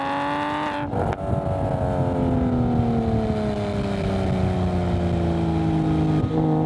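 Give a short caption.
2001 Porsche Boxster S's 3.2-litre flat-six through a custom exhaust with three Magnaflow mufflers, heard close to the tailpipe while driving. The exhaust note climbs in pitch as the car pulls and drops sharply at gear changes and lift-offs, again and again.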